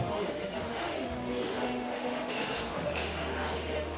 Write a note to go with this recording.
A noisy and very busy bar during the lunchtime.